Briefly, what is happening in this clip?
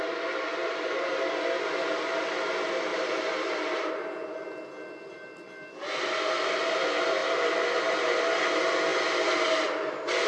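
Steam whistle of Nickel Plate Road 765, a Berkshire (2-8-4) steam locomotive, blowing for a grade crossing as it approaches.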